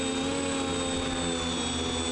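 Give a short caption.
The electric motors and propellers of a 1.16 kg quadcopter, heard close up from its onboard camera: a loud, steady buzzing whine whose pitch wavers up and down as the motors change speed to hold the craft steady in the wind.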